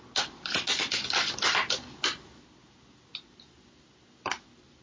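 A Rider-Waite tarot deck being shuffled by hand: a rapid run of card clicks for about two seconds, then a few single clicks as the deck is split and handled.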